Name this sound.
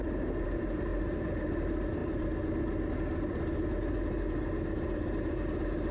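motorcycle engine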